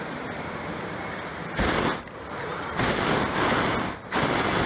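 Hot air balloon's propane burner firing overhead in loud blasts with sudden starts: a short one about two seconds in, then a longer one, a brief break, and another that runs on. Before the first blast there is a steady hiss.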